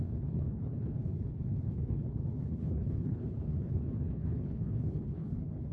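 Cabin noise of an Airbus A330-300 in its landing rollout, heard inside the cabin over the wing: a loud, steady, deep rumble of the engines and wheels on the runway.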